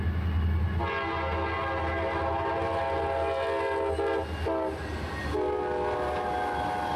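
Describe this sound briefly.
A diesel freight locomotive's air horn sounds in long blasts over a deep engine rumble.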